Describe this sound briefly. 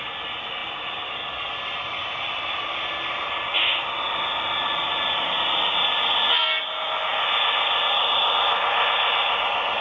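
Model Union Pacific E6 diesel passenger train running past, a steady running drone that grows louder as it approaches.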